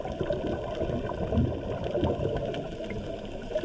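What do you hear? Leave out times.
Scuba diver breathing through a regulator underwater: a long gurgling rumble of exhaled bubbles.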